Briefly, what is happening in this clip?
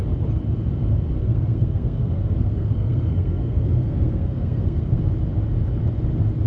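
Boeing 737's twin turbofan engines heard from inside the cabin during the take-off roll.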